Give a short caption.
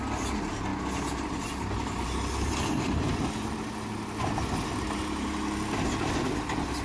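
Automated side-loader garbage truck's engine running, revving up for two longer stretches while its hydraulic arm lifts and empties a recycling cart, with about five loud bangs as the cart is shaken and set down.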